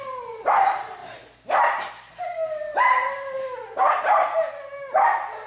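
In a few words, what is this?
dog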